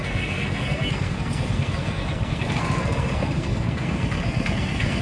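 Street traffic: a motor vehicle engine running steadily close by, with faint horns in the distance.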